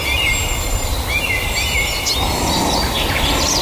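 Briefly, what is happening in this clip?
Wildlife ambience: birds chirping and singing throughout, with a few short, lower animal calls.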